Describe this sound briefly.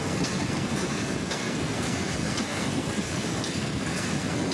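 Metre-gauge Harz railway train rolling downhill, its wheels clattering steadily over the rail joints with a continuous rumble.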